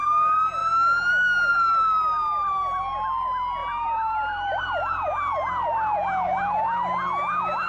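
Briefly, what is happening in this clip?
Several fire engine sirens sounding together: slow rising and falling wails overlap a fast yelp.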